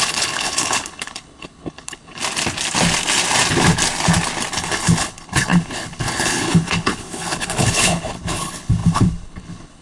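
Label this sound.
plastic bag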